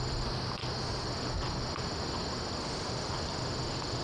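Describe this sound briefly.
Steady chorus of crickets trilling, over a faint low hum.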